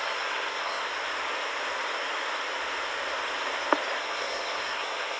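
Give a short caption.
Steady outdoor hiss, like wind on the nest camera's microphone.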